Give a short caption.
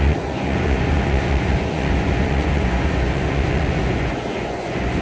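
Pilot boat's diesel engine running steadily, a loud low hum with a fast, even pulse, heard beside its engine-room ventilation grille.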